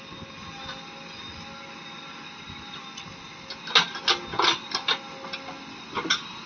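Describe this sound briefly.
JCB 3DX backhoe loader's diesel engine running steadily as the backhoe digs.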